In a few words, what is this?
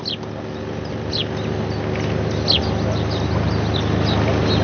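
bird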